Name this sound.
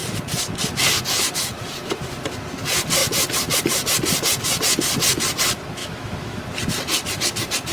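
sanding block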